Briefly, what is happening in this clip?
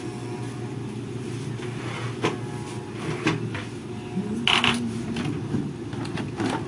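Steady low mechanical hum.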